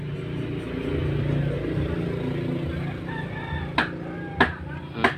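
A rooster crowing in the background, a long drawn-out call. Near the end come three sharp knocks about two-thirds of a second apart.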